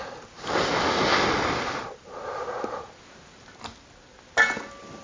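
Long breaths of air blown over steaming-hot ramyun noodles held up on chopsticks, three blows in a row with the middle one the longest. Near the end comes a sharp clink with a short metallic ring, from the brass pot lid.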